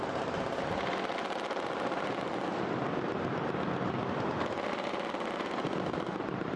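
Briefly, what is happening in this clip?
Sustained rapid automatic gunfire, a dense continuous rattle of shots without a break.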